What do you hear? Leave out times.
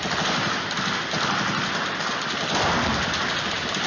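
Repeated loud bangs and thuds of gunfire and tank shelling hitting a building, one sharp strike following another.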